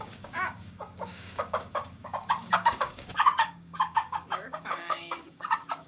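Hen clucking and squawking in a quick run of short calls while being picked up and held, a sign of a bird upset at being handled.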